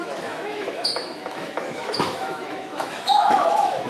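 Indistinct voices echoing in a large hall, with three short high squeaks and a few light knocks. A louder voice comes in near the end.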